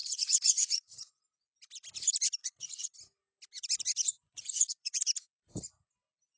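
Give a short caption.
Male olive-backed sunbird singing.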